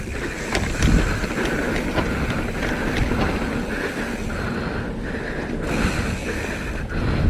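Mountain bike descending a dirt downhill trail: wind buffeting the microphone and tyres rumbling over the ground, with scattered knocks and rattles from the bike over bumps.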